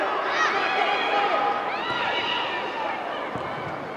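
Football match ambience: players shouting on the pitch over a faint crowd murmur, the whole slowly getting quieter.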